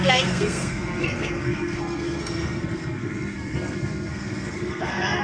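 Steady low road and engine rumble heard inside a moving car's cabin, with a constant low hum running under it.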